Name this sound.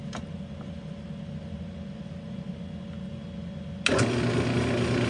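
drill press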